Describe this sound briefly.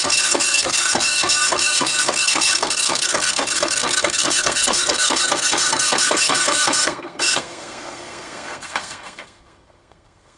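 Epson LQ-300+II 24-pin dot matrix printer printing in high-speed draft text mode: a rapid, high-pitched buzz of pin strikes as the print head sweeps across the paper, broken by a few short pauses.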